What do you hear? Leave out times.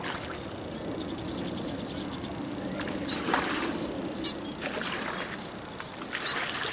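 A hooked carp being reeled in on a rod and reel.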